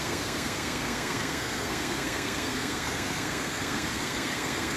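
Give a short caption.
Water pouring over a large river waterfall and its rapids, a steady, unbroken rush.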